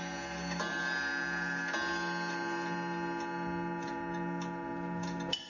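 Show soundtrack built on a ticking clock: a held chord over a low tone pulsing about twice a second, with a tick about once a second. The chord cuts off suddenly near the end, giving way to lighter knocking notes.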